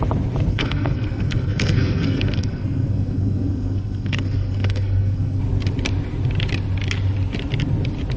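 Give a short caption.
Two fallow deer bucks fighting with locked antlers: irregular clicking and clacking of antler on antler, with a few sharper knocks scattered through.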